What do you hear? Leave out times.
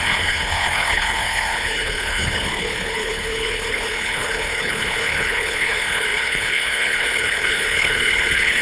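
Corded reciprocating saw running steadily as its blade cuts into a wooden soffit.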